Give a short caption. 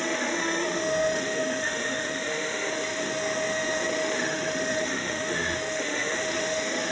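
Stick vacuum cleaner running on carpet: a steady motor whine over the rush of suction. The sound swells and dips a little as the floor head is pushed back and forth.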